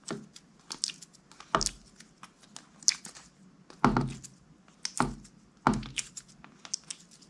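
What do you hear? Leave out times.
Clear glitter slime being handled and pressed with the fingers, making irregular sticky clicks and pops.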